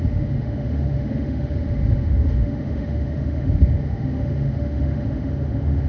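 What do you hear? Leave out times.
Steady low rumble with a faint, even hum, with no distinct events.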